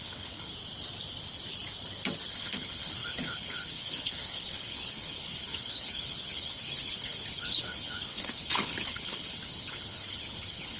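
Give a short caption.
Insects chirping in a steady high-pitched chorus, with a faster pulsing trill above it. A few sharp clicks break in.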